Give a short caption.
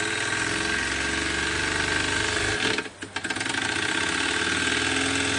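Retrol SE-02 model horizontal steam engine running fast on air fed through a hose to its steam chest: a steady hissing, clattering run.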